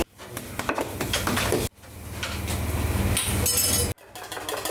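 Kitchen sounds of metal cookware: sharp clanks and scrapes of utensils on pans over gas burners, with a cluster of ringing metallic strikes shortly before the four-second mark, over a low steady hum. The sound cuts off abruptly twice at edits.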